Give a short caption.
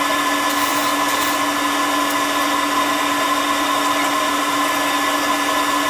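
Big homemade disc sander running steadily while an oak offcut is pressed against the abrasive disc and sanded round on a circle jig: a steady whine over an even hiss.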